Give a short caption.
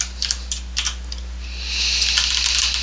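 Typing on a computer keyboard: irregular bursts of keystrokes separated by short pauses, as lines of code are entered.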